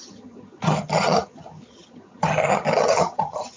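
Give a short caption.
Fabric shears cutting through fabric in several short runs of snips, each stroke a crisp crunching rasp, with pauses between the runs.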